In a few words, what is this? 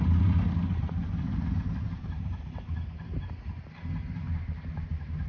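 car engine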